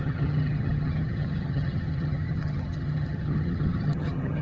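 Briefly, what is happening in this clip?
Low, uneven rumble of wind buffeting the microphone outdoors.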